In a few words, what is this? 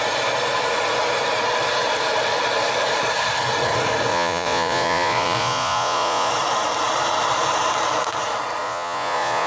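blowtorch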